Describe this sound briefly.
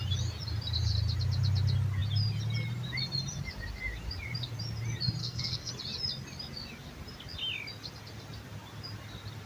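Wild birds chirping and singing faintly around a field edge, many short calls and trills overlapping.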